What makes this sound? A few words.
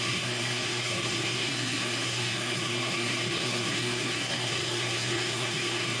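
flow bench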